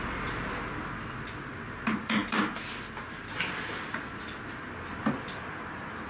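Upholsterer's tack hammer driving tacks through jute canvas into a wooden sofa frame: three quick sharp strikes about two seconds in, then a few lighter single taps.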